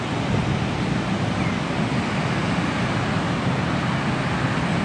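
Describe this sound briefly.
Paulinskill River in flood spilling over the low Paulina Dam and rushing fast below it: a steady, loud rush of falling and churning water.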